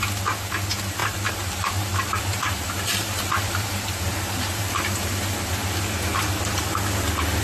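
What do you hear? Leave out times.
Omapodi (gram-flour sev) strands deep-frying in hot oil.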